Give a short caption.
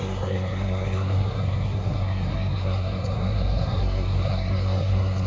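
Heavy diesel machinery running, from a crawler bulldozer and a loaded Howo dump truck bogged in sand: a steady deep engine hum.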